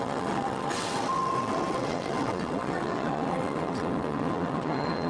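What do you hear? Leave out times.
Steady running hum and rush of a subway train standing at an underground platform, heard from inside the cab.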